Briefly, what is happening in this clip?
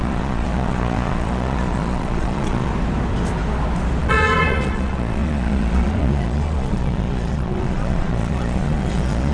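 Steady rumble of city street traffic.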